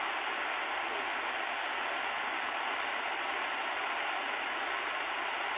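Shortwave static hiss from a Sangean ATS-909X2 portable receiver tuned to 5450 kHz upper sideband, with no voice coming through. A faint steady whistle sits in the noise.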